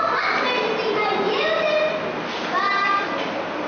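Children's voices speaking in short, high-pitched phrases.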